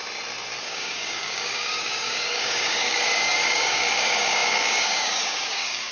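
Corded electric drill running continuously while drilling a pilot hole for a tweeter screw in a wooden speaker baffle. Its motor whine climbs gradually in pitch and loudness, then winds down near the end.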